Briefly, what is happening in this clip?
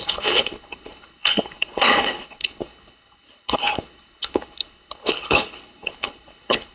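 Close-up eating sounds of braised chicken heads being sucked and chewed: wet smacks, slurps and crunches in irregular clusters.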